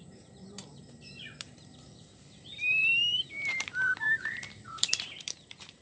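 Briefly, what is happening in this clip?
White-rumped shama calling.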